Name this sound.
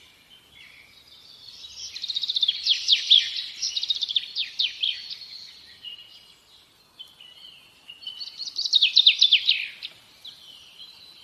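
songbird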